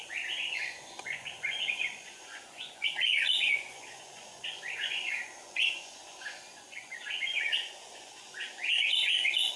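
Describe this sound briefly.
Red-whiskered bulbul singing.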